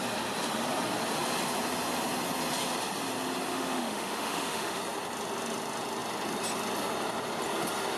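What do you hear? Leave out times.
Luzun self-loading concrete mixer's diesel engine and hydraulics working as it drives and loads with its front bucket: a loud, steady machine noise with a constant whining tone.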